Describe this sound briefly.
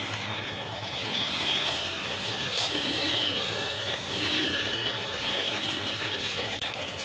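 1/10-scale RC rock crawler's electric motor and gear drivetrain whining as it crawls, the whine rising and easing with the throttle, with scattered clicks and knocks from the truck's tyres and chassis on the course.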